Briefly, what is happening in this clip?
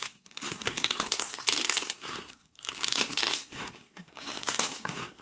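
Crunchy slime packed with foam beads being squeezed and kneaded by hand, giving a wet crackling and popping. A few separate squeezes come first with short pauses between them.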